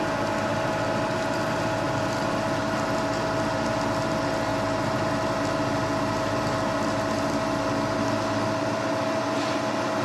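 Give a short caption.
Vintage milling machine running steadily with an end mill roughing out a pocket in a metal block: a steady machine hum with several fixed tones.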